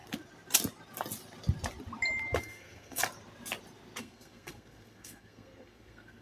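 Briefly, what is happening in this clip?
Metal clanks and clicks of a wrought-iron gate being handled and swung open.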